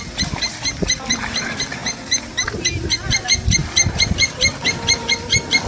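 A high chirping call repeated rapidly and evenly, about five or six chirps a second, stopping near the end, over scattered low animal sounds.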